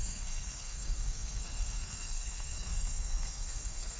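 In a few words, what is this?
rain and thunder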